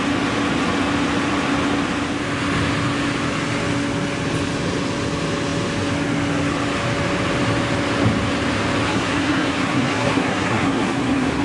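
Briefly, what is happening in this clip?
Machinery running steadily.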